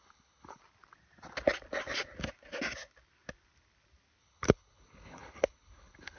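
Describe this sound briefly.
Footsteps on a dry dirt and leaf-litter trail: irregular crunches and scuffs.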